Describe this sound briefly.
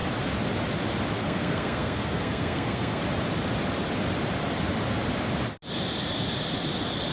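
Large waterfall cascades of the Mekong's Khone Phapheng Falls: a steady rush of white water over rock ledges.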